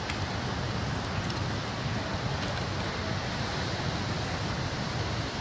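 Steady rushing noise of wind and ocean surf on an open beach, even throughout with no separate sounds standing out.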